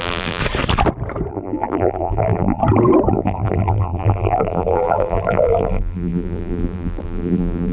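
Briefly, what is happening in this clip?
Small waves washing at the water's edge, heard at the surface.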